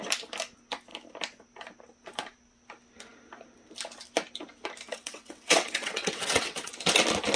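Plastic anti-static bag crinkling as it is handled and opened: scattered crackles at first, growing into a continuous crinkling about five and a half seconds in.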